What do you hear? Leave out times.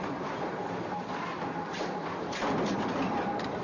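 Steady loud din of a metal stamping workshop, mechanical punch presses running, with a few sharp metal clanks and knocks scattered through it as a die is clamped into a press.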